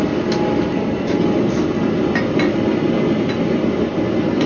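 Steady low roar of a lit propane gas forge, with several light, irregular hammer strikes on hot steel on the anvil.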